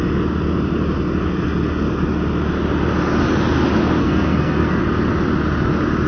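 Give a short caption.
Steady engine hum with road and wind noise from a motorcycle cruising along a road. The noise swells briefly as a car passes close alongside.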